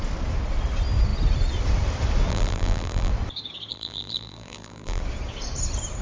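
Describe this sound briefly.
Small birds chirping in short high calls over a steady low rumbling noise on the microphone.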